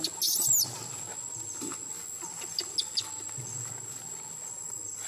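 A very high-pitched animal squeal with a falling pitch, lasting about half a second, then three short high chirps about two seconds later. A steady high insect whine runs underneath.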